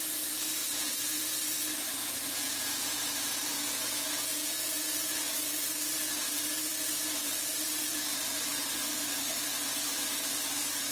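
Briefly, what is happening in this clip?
Apollo Precision 5 five-stage HVLP turbine running with a steady hum, while the 7700 spray gun hisses as it sprays paint. The hiss swells and eases by turns.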